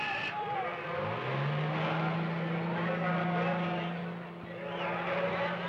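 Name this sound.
truck engine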